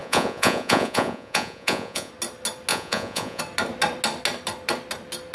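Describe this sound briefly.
A hammer striking freshly stick-welded steel plates.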